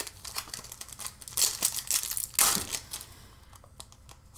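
Crinkly plastic-foil wrapper of a Panini Prizm basketball card pack being torn open and crumpled by hand: a run of short crackles, loudest about two and a half seconds in.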